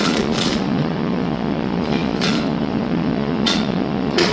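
A handful of short metal clicks and scrapes from a small hand tool tightening the screw on a throttle-block clamp on a snowmobile handlebar, over a steady background hum.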